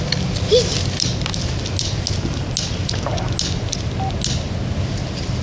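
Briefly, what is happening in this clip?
A run of sharp clicks.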